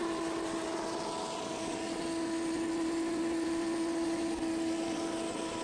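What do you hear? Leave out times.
Tesla-valve pulse jet engine running with a loud, steady buzz.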